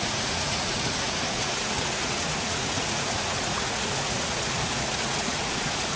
Lithuania, Utena, small waterfall at the swamp
the swamp is frozen, however this small waterfall is still alive